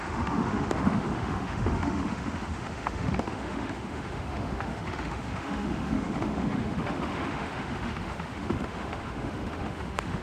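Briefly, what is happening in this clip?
Heavy rain pattering on a clear plastic tarp and the surrounding forest floor, loud and dense.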